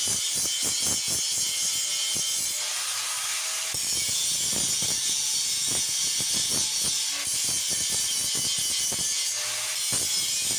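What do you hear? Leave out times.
Handheld electric grinder grinding the weld joints of a steel tubular window grill: a continuous harsh, hissing grind of the disc on steel, the motor's whine dipping and rising as the tool is pressed on and eased off.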